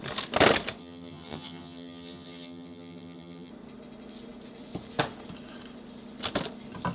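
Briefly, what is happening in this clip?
Handling of a plastic bag of chocolate chips: scattered rustles and small clicks as the bag crinkles and chips drop onto a wooden cutting board.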